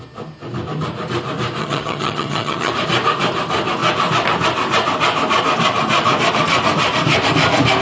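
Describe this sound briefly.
A hand saw cutting through a round wooden dowel with fast, steady back-and-forth strokes.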